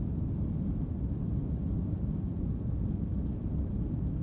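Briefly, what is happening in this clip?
Airbus A330 jet engines and wheels rumbling steadily, heard from inside the passenger cabin, as the airliner rolls along the ground.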